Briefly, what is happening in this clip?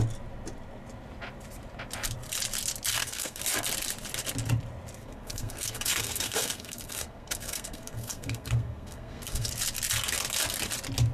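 Foil trading-card packs being torn open and their cards handled.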